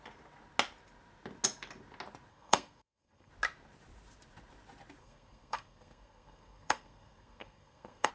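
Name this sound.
plastic parts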